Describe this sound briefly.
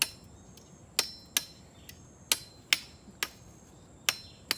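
Machete chopping into a coconut.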